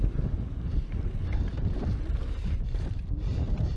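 Wind buffeting a mountain bike's mounted camera microphone during a fast downhill run on a dirt trail, over a low rumble of tyres on the dirt and scattered clicks and knocks from the bike rattling over bumps.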